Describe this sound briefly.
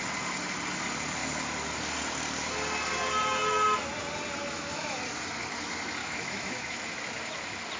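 Steady outdoor background noise of passing traffic.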